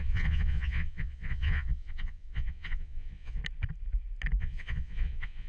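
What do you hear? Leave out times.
Skis scraping and chattering over packed snow on a fast downhill run, with wind buffeting the camera microphone as a low rumble.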